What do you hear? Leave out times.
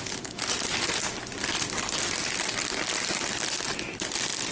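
Clear plastic packaging bag crinkling and rustling as it is handled and an instruction leaflet is slid out of it, irregularly.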